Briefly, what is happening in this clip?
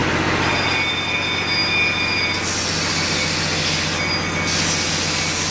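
Steady hum of a running workshop machine.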